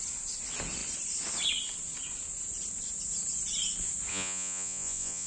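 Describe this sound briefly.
Steady high-pitched drone of insects.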